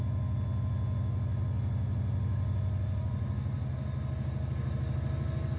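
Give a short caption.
EMD SD40-2 locomotive's 16-cylinder turbocharged 645E3 diesel prime mover running hard under a static load test, with its power going into the dynamic brake grids: a loud, steady deep drone with a thin whine above it.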